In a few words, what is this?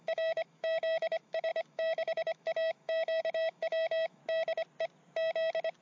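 Morse code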